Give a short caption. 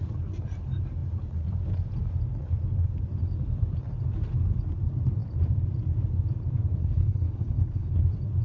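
Steady low rumble of a car driving, heard from inside the cabin: engine and tyre noise.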